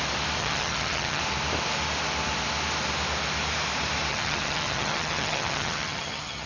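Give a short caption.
Steady, loud rushing hiss of high-volume fire-monitor water streams, with a low steady hum underneath.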